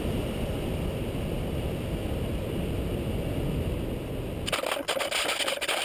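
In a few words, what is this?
RC airplane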